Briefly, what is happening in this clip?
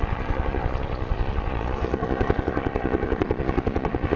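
A helicopter flying overhead, its rotor beating fast and steady with the engine whine underneath, loud throughout.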